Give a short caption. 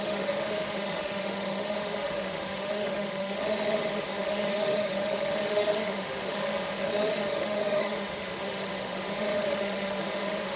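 Monroe Reservoir's lake drain outflow: a steady, slightly wavering humming drone over an even rushing hiss.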